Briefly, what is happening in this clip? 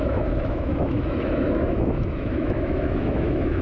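Wind buffeting the microphone of a moving bicycle, a steady rumble throughout.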